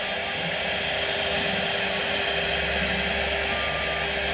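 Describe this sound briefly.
CNC wood router spindle carving a relief with a small tapered bit: a steady whine from the spindle over the continuous rasping hiss of the cutter working through the wood.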